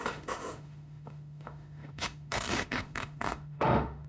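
Scissors snipping and ripping through linen wrapping on a parcel: a run of quick cutting strokes from about two seconds in, the loudest near the end.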